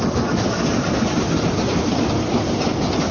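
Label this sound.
steam train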